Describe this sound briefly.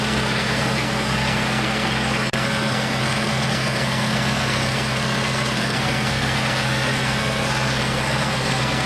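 Kubota M7060 tractor's four-cylinder diesel engine running steadily at idle.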